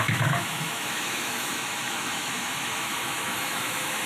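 A Gigabyte RTX 3060 Ti Eagle graphics card set down on a desk: a few light knocks in the first half second, then a steady background hiss.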